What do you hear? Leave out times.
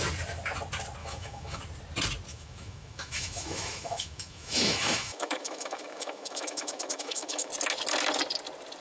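Metal clinking and rattling of hand tools and bolts at a front wheel hub as its mounting bolts are fitted, with runs of rapid ticks.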